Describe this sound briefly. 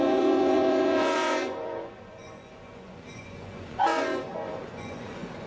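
EMD SW1200 switcher locomotive (12-cylinder EMD 567 diesel) approaching, its engine and wheels rumbling steadily.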